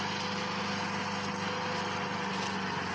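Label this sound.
tractor engine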